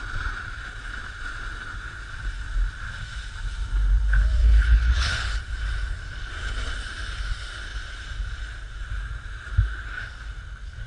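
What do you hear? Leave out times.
Snowboard sliding down a snow slope, its base and edges scraping and rumbling over the snow, with wind noise on the pole-mounted GoPro Hero3 Black's microphone.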